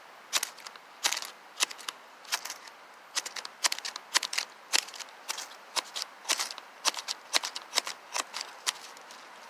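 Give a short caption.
Knife blade scraped hard along the small ferrocerium fire-starter rod of an Ozark Trail 6-in-1 multitool.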